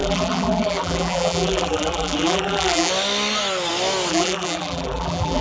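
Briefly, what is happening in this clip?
Chainsaw revved over and over.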